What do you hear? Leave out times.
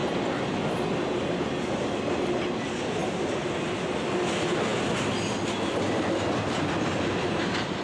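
Cars of a double-stack intermodal freight train rolling past: a steady, loud rumble of steel wheels on rail with a droning tone underneath and scattered clicks as wheels cross rail joints.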